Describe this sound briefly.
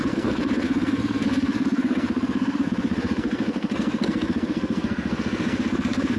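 KTM dirt bike's engine running at a steady, low throttle while the bike is ridden along the trail.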